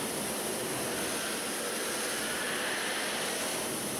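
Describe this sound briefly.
Mitsubishi Jet Towel hand dryer: after a few light clicks.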